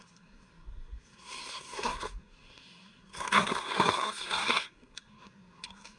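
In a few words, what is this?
noodle slurping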